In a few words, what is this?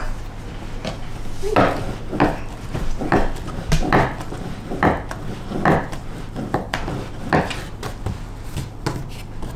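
spoon and bowl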